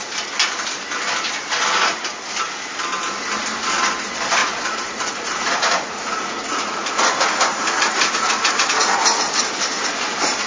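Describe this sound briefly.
Covered hopper cars of a freight train rolling past, their steel wheels clicking and knocking on the rails.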